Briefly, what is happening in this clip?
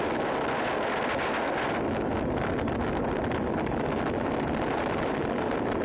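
High storm winds buffeting the microphone: loud, unbroken wind noise with a constant rumble.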